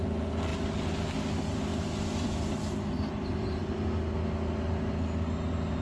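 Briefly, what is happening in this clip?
Cat 304 mini excavator's diesel engine running at a steady speed while the machine works, with a few brief knocks and scrapes as the bucket works the gravel.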